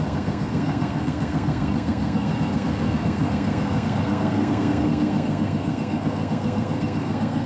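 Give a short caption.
Beko WTK104121W front-loading washing machine tumbling its drum during the rinse, with water still in the drum.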